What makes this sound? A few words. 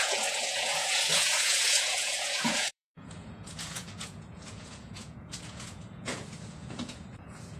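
sizzling pan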